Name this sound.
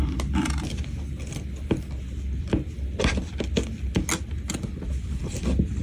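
wire and pliers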